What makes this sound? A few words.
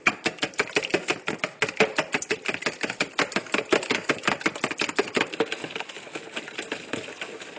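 whisk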